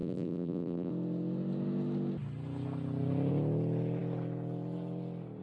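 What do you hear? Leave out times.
Subaru WRX GC's turbocharged flat-four engine revving, the pitch rising and falling through several runs that start abruptly.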